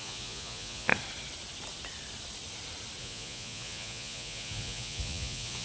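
Woodland insect chorus: a steady high-pitched pulsing trill of insects. A single sharp click comes about a second in, and a few low bumps come around four and a half seconds in.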